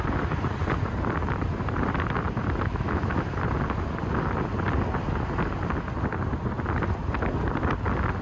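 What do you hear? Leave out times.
Steady wind buffeting on the microphone in the open cockpit of a V8 TVR driving along a country road, with the car's engine and tyre noise running underneath.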